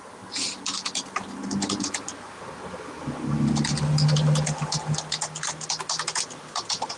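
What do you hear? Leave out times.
Typing on a computer keyboard: irregular runs of quick key clicks.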